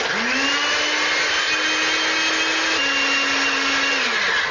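Countertop blender motor switched on and spinning up fast, then running steadily with a small drop in pitch about three seconds in. It winds down as it is switched off near the end.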